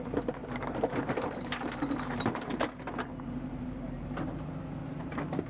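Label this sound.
backhoe loader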